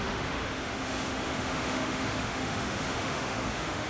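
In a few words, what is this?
wind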